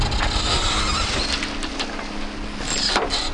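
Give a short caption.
Wind buffeting the microphone with rushing sea noise aboard a sailing yacht under way, rising and falling in gusts.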